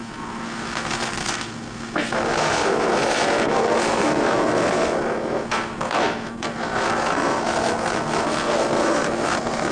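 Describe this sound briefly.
Skateboard wheels rolling over pavement, broken by several sharp clacks of the board as tricks are popped and landed.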